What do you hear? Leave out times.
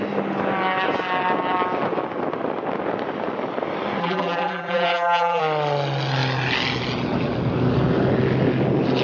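A propeller-driven aerobatic race plane's piston engine droning as it flies the course.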